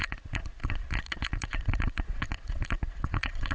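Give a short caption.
A Newfoundland dog walking through deep snow, heard from a camera strapped to its back: a fast, irregular run of knocks, crunches and rubbing as the dog's gait jolts the mount and its paws break the snow.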